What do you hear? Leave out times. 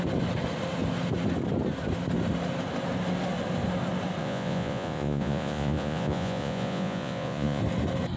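Kubota DC-105X rice combine harvester's diesel engine and threshing machinery running while it cuts, with wind buffeting the microphone.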